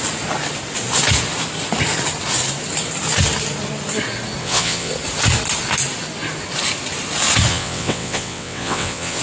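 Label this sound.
wood knocking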